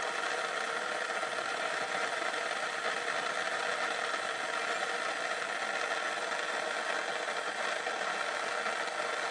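A steady, even whirring background noise with no separate knocks or clicks standing out.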